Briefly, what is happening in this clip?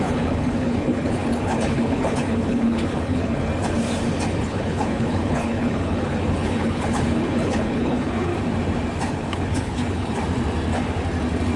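Bangladesh Railway intercity passenger coaches rolling past at slow speed, a steady rumble with the wheels clicking over the rail joints.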